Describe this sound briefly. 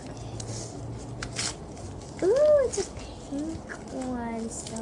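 Paper wrapping crinkling and tearing as it is pulled off by hand, in many small irregular crackles.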